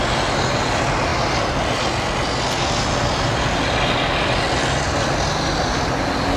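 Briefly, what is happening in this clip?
Steady, even rumble of heavy vehicle noise.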